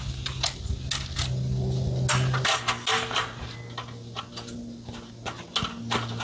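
Folding camping table being unfolded and set up: a run of clicks, knocks and rattles from its frame and slatted top, the loudest knock about two and a half seconds in. A steady low hum runs underneath.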